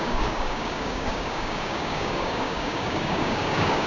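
Surf breaking and washing up a sandy beach as a steady rush, with wind rumbling on the microphone, strongest in the first second or so.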